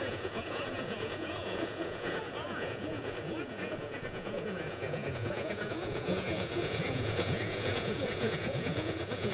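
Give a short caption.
GE Superadio's loudspeaker playing a weak long-distance AM broadcast on 1700 kHz: faint, garbled station talk buried in static and noise.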